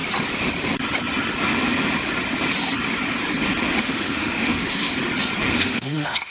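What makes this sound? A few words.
table saw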